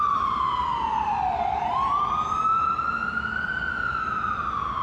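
Ambulance siren wailing in a slow cycle. Its pitch falls to its lowest about one and a half seconds in, climbs to a peak around four seconds, and starts falling again near the end, over a steady rumble of street traffic.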